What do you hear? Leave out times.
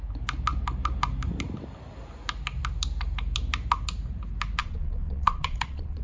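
Motor oil glugging out of a plastic quart bottle into a funnel.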